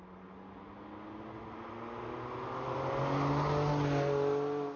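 Porsche 911 997 CSR's flat-six engine running hard as the car drives past, its note climbing in pitch and growing louder, loudest about four seconds in, then dropping in pitch and fading away.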